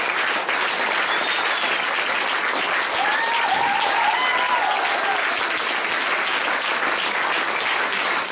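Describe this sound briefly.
Audience applauding, with some cheers and calls from the crowd.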